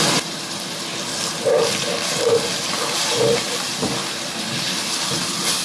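Hot oil sizzling in an aluminium pot as ground spices are stirred in with a plastic slotted spatula. The sizzle is loud for about the first half-second, then drops suddenly to a faint sizzle, with a few short scraping stirs against the pot in the middle.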